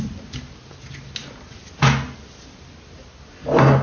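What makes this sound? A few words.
hammer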